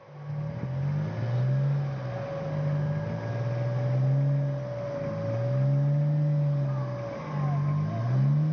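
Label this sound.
car engine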